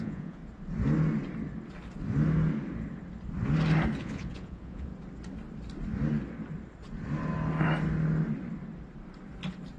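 A man's voice, faint and wordless, in short sounds that come again about once a second.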